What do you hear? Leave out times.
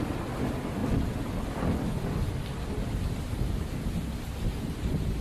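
Heavy rain pouring steadily.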